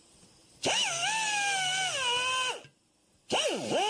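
Power tool spinning a brass wire brush against a Homelite XL922 chainsaw crankcase, scrubbing off corrosion scale: a high whine with a scraping hiss. It runs for about two seconds, stops, then starts again for a shorter run whose pitch dips twice as the brush is pressed in.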